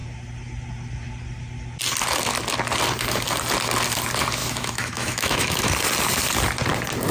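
Plastic zip-top freezer bag (Great Value) full of frozen-bound samosas crinkling and crackling as it is handled, starting suddenly about one and a half seconds in after faint room hum.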